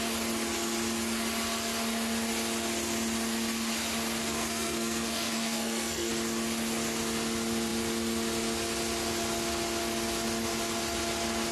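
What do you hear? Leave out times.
Electric pressure washer running, its motor and pump humming under the hiss of the spray jet on the tiles.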